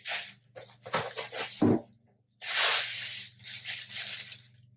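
Tissue paper rustling and crinkling as it is pulled out of a cardboard shipping box and unfolded, with one loud thump about two seconds in.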